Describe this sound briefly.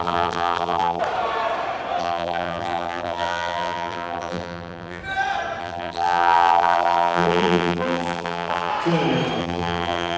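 Basketball bouncing on a hardwood gym floor under the murmur of a crowd of spectators in a large, echoing gym.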